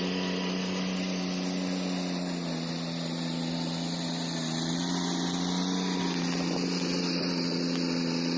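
An engine running steadily at an even speed, giving a constant hum. Its pitch dips slightly and recovers a few times.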